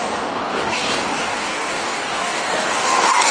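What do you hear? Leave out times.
FTX Vantage 1:10 brushless RC buggy's 540-size brushless motor whining as it drives, the high whine climbing and falling in pitch with the throttle.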